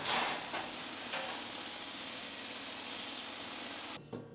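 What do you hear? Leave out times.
R-Tech CNC plasma cutter cutting 3 mm steel plate: a loud, steady hiss from the plasma arc and its air.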